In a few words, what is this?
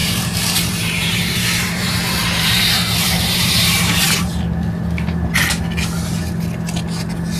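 paper roller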